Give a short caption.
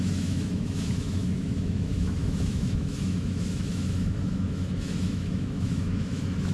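Steady low drone of a rice combine harvester's engine running, with wind buffeting the microphone and brief rustles of cut rice straw underfoot.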